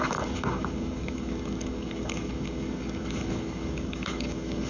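Small plastic scrapes and clicks as a plastic bread tie is pried into the seam of a Samsung TV remote's snap-together plastic case, with one sharp click about four seconds in.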